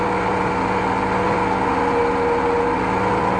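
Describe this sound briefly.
High-pressure drain jetting machine running steadily as it pumps water through the hose into a clogged drain line, with a steady whine.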